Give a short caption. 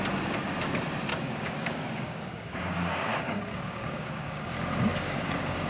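Diesel engine of a JCB 3DX backhoe loader running under load as it pushes and levels dirt with its front bucket, its revs rising and falling again and again. A few sharp clanks from the machine stand out above the engine.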